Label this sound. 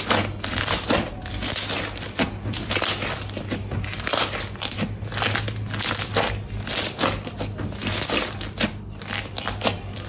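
slime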